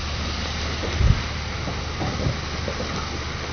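Sliced onions and green peppers frying in a pan, a faint steady sizzle as they are stirred with a wooden spoon. There is a soft knock about a second in and a short click near the end.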